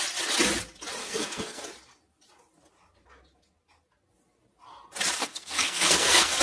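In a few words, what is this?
packaging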